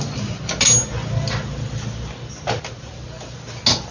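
Sharp metallic clicks and knocks as a spoked rear wheel with drum hub and sprocket is worked into a motorcycle swingarm: three separate clicks, the loudest about half a second in, over a low steady hum.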